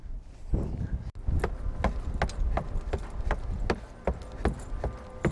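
Footsteps on wooden dock boards and wooden steps: a steady run of hollow knocks, about two to three a second, over a low rumble.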